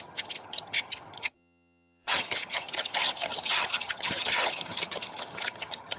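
Foil wrapper of a 2011 Panini Certified football card pack being torn open and crinkled as the cards are pulled out, a rapid run of crackles and rips. The sound cuts out completely for under a second about one and a half seconds in.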